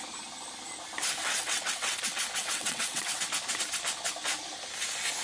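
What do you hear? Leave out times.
Cotswold Heritage Perseus model steam engine running on live steam.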